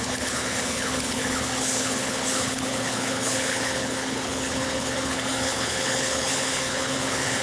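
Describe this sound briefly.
Steady hum and rumble of trains at a railway station platform, with a constant low drone that neither rises nor falls.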